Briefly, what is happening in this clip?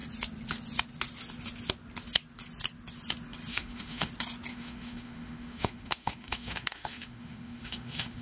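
A tarot deck being shuffled by hand: quick runs of crisp card clicks and flicks, broken by short pauses as cards are drawn and laid on the table.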